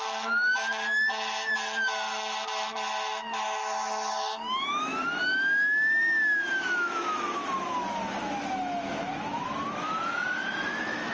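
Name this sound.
fire engine siren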